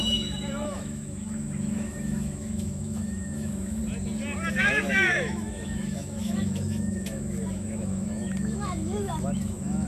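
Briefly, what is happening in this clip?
Distant shouts and voices of players and onlookers over a steady low hum.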